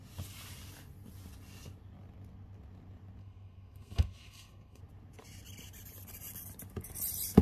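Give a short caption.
Hands handling a cellophane-wrapped cardboard perfume box: scattered taps, knocks and scrapes as it is moved and turned.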